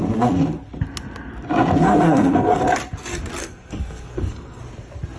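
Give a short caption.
Handling noise: scattered knocks, clicks and rustling as a gloved hand moves the camera and touches nearby surfaces.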